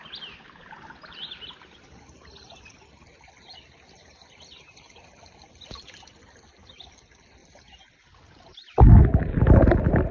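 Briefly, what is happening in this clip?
Small creek water trickling and splashing quietly.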